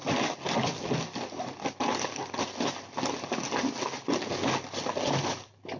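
Plastic poly mailer bag crinkling and rustling as hands rummage inside it: a continuous run of small crackles that stops just before five and a half seconds in.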